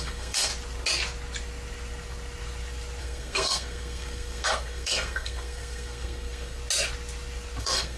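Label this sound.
wok and spoon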